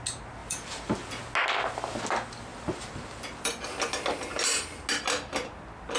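Scattered clinks and clatter of hand assembly: loose bolts, washers and nylon lock nuts handled against a steel wheel-chock frame, and a plastic toolbox opened for a tool. A few louder scraping rustles come about one and a half and four and a half seconds in.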